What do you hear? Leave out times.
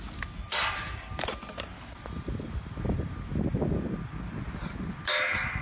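Stunt scooter clanging against a steel skatepark rail.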